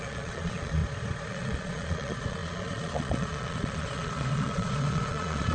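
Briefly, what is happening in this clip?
Tracked rice combine harvester's engine running steadily as the machine drives closer.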